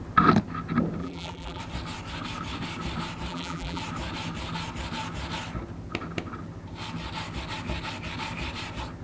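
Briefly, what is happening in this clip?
A hand scrubbing weld-cleaning acid into a welded stainless-steel seam on a truck catalytic converter shell with a cloth and small brush.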